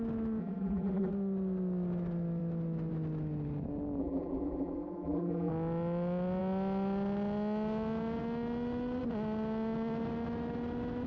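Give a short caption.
Sport motorcycle engine at track speed, heard from a camera mounted on the bike, over steady wind rush.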